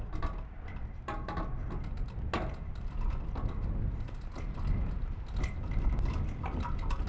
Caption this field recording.
steel wire blasting at the flagpole in strong gushes of wind.